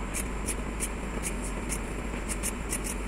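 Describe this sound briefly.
Scissors snipping through T-shirt fabric.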